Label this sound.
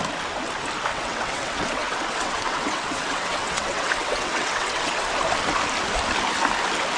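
stream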